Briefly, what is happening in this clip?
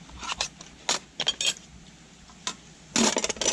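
Clinks and clatters of an aluminium food tin and its lid being opened, set down and handled, with a utensil knocking and scraping in the tin. The sharp knocks come irregularly.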